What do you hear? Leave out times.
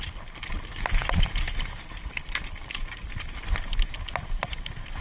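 Mountain bike rolling down a rocky dirt trail.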